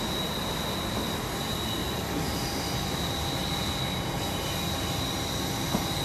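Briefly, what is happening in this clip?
Queensland Rail New Generation Rollingstock electric train heard from inside a passenger car while running: a steady rumble of wheels on track.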